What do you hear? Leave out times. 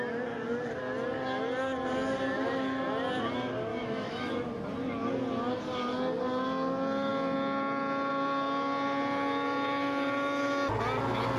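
Snowmobile engines running at high revs while the sleds skim across open water, their pitch wavering up and down.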